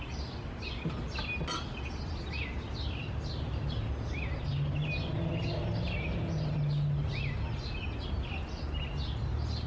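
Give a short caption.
A run of evenly spaced sharp knocks.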